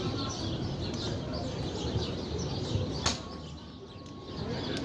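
Small birds chirping over a faint murmur of distant voices, with one sharp click about three seconds in: a wooden xiangqi piece set down on the board.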